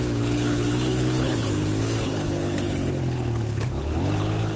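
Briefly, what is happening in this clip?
Dirt bike engine heard from on board, revving up and easing off over and over as the throttle is opened and closed.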